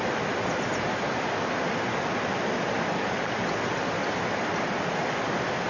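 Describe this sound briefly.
Steady rush of flowing creek water, an even noise that does not change.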